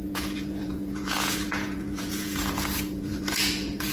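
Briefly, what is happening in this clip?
A sheet of A4 paper being folded by hand and creased flat: paper rustling and sliding on a wooden table in short irregular strokes.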